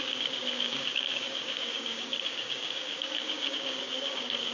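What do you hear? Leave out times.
Underwater sound picked up by a camera housing at depth: dense, rapid crackling and clicking over a steady high hiss, with a faint low hum underneath.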